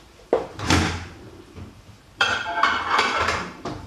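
Microwave oven door opened with two sharp clunks, then a dish clattering for about a second as it is put inside.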